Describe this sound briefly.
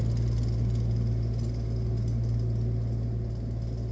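2018 ASV RT30 compact track loader's 32 hp diesel engine running steadily, with a few light clanks.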